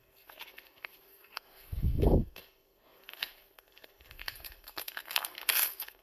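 Foil trading-card booster pack crinkling and being torn open, a run of sharp crackles through the last couple of seconds. A dull low thump about one and a half seconds in is the loudest sound.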